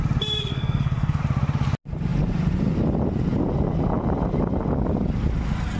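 Small two-wheeler engine running steadily while riding, with road and wind noise. The sound drops out for an instant about one and a half seconds in.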